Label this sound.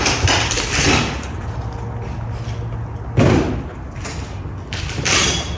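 knocks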